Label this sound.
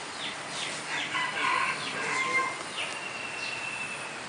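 rooster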